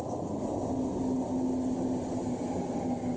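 Berlin U-Bahn train running along the platform: a loud, steady rumble of wheels and running gear with a held low motor hum that sinks slightly in pitch.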